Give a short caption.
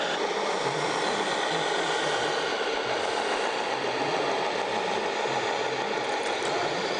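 Small electric motors and gearboxes of RC model trucks and machines whining, several at once, their pitch slowly rising and falling as they speed up and slow down, over a steady background noise.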